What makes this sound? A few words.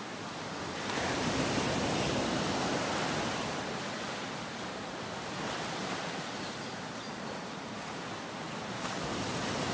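ocean waves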